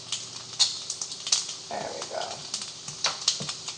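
Turkey bacon frying in a nonstick pan: irregular crackles and pops of sizzling fat. The bacon is nearly done.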